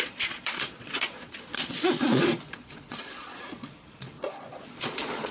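A sheet of paper being handled and folded in half lengthways, with short, sharp crackles and rustles as the paper is flattened and the crease is pressed down by hand.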